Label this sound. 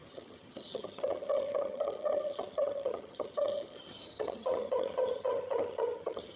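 cloth rubbing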